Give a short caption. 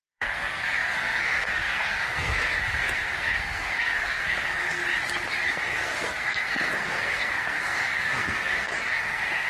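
A dense, steady chorus of many distant waterbirds calling over the lake.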